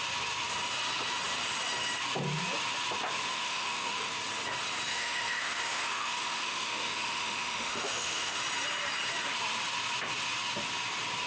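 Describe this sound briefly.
Sawmill band saw ripping a log lengthwise: a loud, steady hiss of the blade through the wood with a constant high whine, and a few faint knocks as the log is pushed along the table.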